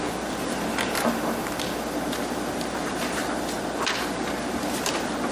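Room tone of a meeting room: a steady hiss with a few faint clicks and taps, the most distinct about four seconds in.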